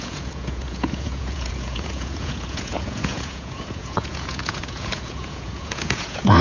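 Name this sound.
forest floor rustling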